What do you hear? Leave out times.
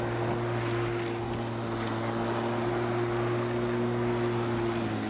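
Bosch Rotak 34R corded electric rotary lawn mower running at full speed, its 1300 W motor and 34 cm steel blade cutting long grass.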